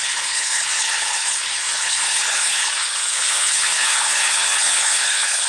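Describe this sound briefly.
Cordless drill spinning an abrasive spiral hone inside a carbon-fibre tube, roughening the bore for bonding.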